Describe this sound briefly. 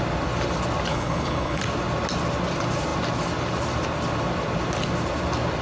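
Baseball trading cards being flipped through by hand, a handful of sharp card clicks as cards are slid from the front of the stack to the back, over a faint steady room hum.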